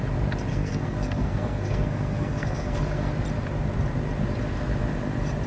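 Steady low rumble of a car driving slowly along a street, heard from inside the cabin, with light scattered ticks.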